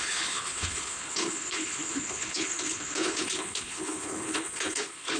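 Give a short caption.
Scattered clicks and knocks of camping gear being handled: a small metal-legged folding table being unfolded and set down, and a gear bag being moved, over a steady high hiss.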